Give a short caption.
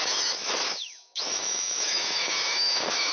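Electric angle grinder with a thin cut-off wheel cutting through a rusty steel seat pan, a high wavering whine and rasp as the wheel bites the metal. It breaks off and starts again several times.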